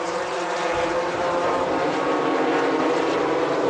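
Formula Vee and Formula 1600 single-seater race cars' engines running at speed on track: a steady engine note with several tones over road and tyre noise.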